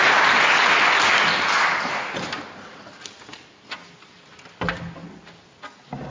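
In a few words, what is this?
applause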